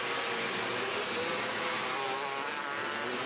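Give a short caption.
Several race car engines running hard on the track, their pitches overlapping and rising and falling as they pass, over a steady wash of engine noise.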